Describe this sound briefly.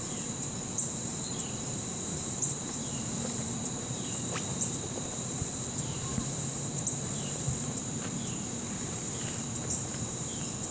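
Evening chorus of crickets and other insects: a steady high-pitched trilling.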